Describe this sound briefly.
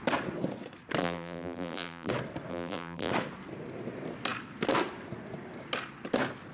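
Skateboard with soft wheels rolling on street pavement, broken by about nine sharp wooden clacks of the deck being popped, landing and knocking about as tricks are tried.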